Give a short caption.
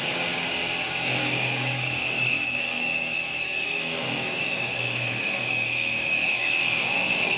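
Angle grinder cutting steel.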